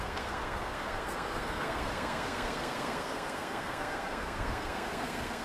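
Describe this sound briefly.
City street traffic: a steady noise of vehicles on a busy road.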